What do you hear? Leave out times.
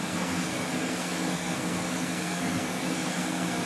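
Laser diamond-sawing machine running: a steady rushing noise over a low hum of several tones.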